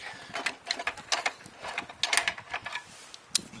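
Metal parts of a Gravely C8 tractor's high-low planetary assembly clicking and clinking against each other and the transmission housing as the assembly is worked out by hand: a string of short, sharp clicks.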